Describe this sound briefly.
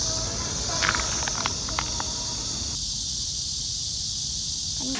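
Steady high-pitched chorus of insects with outdoor background noise.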